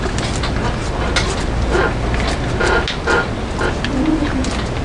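Penn Battle II 4000 spinning reel cranked by hand, the rotor turning quietly with only a few faint clicks, running smoothly on freshly fitted main and pinion gears.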